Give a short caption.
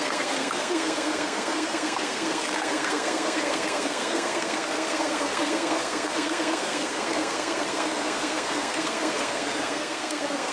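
Steady sound of running water, like a stream, with a faint low tone wavering underneath.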